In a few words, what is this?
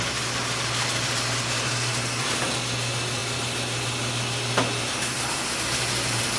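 printing press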